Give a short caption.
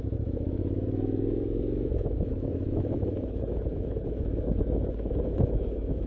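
Honda NC700's parallel-twin engine running at low speed on a rough dirt track.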